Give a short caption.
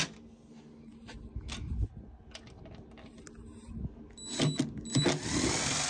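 DeWalt cordless drill/driver backing out the screws of an inverter's front cover.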